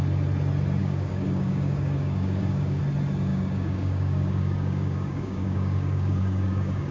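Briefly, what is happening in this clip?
Propeller aircraft's piston engine drone heard inside the cockpit.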